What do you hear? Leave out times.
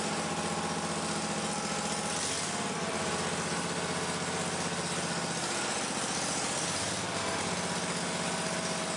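The gas engine of a homemade band sawmill running steadily while its bandsaw blade cuts along a timber, with a steady high whine over the engine's hum.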